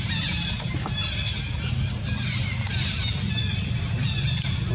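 Outdoor ambience: repeated high chirping calls over a steady low rumble, with a couple of sharp clicks.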